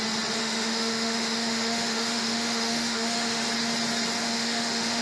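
KitchenAid K400 blender's 1200-watt motor running its cleaning cycle, the blades churning a jar of water and dish soap. It holds a steady motor tone at one speed over the rush of the sloshing liquid.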